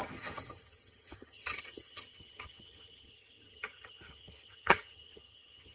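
Scattered sharp clicks and knocks, the loudest about five seconds in, over a faint steady high-pitched whine.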